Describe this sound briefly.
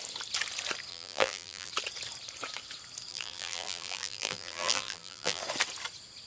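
Hoe chopping into wet, waterlogged mud with squelching.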